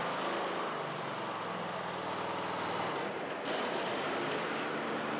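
Troy-Bilt Bronco riding mower's engine running just after starting. About three and a half seconds in, the blades are engaged with the newly fitted deck belt and start spinning under the deck, adding to the engine sound. This is a test of the belt replacement.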